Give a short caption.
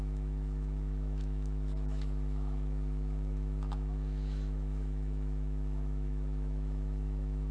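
Steady low electrical hum with a ladder of overtones, loud and unchanging.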